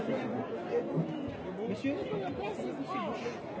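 Many people talking at once, voices overlapping into a steady chatter.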